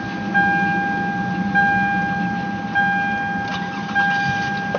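2003 Toyota Camry's dashboard warning chime dinging over and over, about one ding every 1.2 seconds, each ding fading until the next.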